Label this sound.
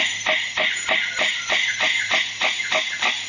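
hammer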